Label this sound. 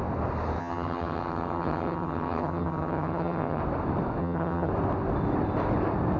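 scooter ride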